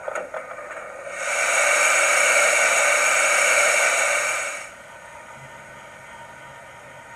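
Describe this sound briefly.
Sound-fitted O gauge model of a GWR 57XX 0-6-0 pannier tank, its DCC sound decoder playing steam locomotive sounds.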